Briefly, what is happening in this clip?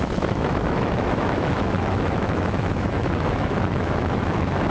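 DJI Phantom quadcopter's four electric motors and propellers buzzing steadily, heard from the GoPro on the drone itself, with wind rushing across the microphone.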